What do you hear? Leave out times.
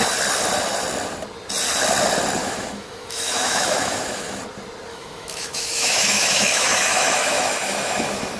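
A cutter scraping walnut in repeated passes on a homemade MDF rose engine, cutting a decorative pattern into the box lid.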